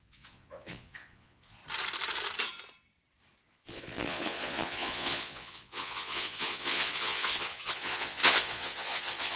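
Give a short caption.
Thin plastic wrappers crinkling and rustling as frozen sliders are pulled out of them by hand. The rustle comes in irregular spells.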